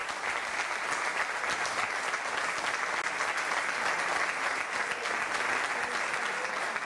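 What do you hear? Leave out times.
Large seated audience applauding steadily and at length, a sustained ovation at the close of a speech.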